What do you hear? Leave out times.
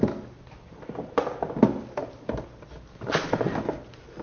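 Plastic clicks and knocks as a car side mirror's cap is pressed and snapped onto the mirror housing: a handful of short sharp sounds spread out.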